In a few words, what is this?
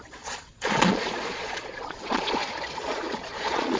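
water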